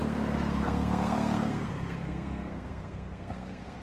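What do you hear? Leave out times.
Road traffic.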